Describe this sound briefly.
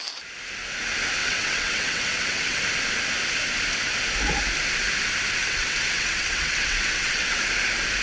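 Underground waterfall: water pouring down a cave's rock face in a steady, loud rush close to the microphone.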